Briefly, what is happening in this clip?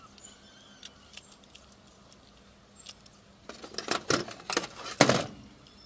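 Metal hand tools clinking and clattering against each other and the corrugated metal roof sheet.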